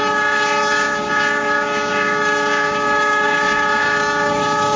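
Train horn sounding one long, steady blast, several notes held together as a chord.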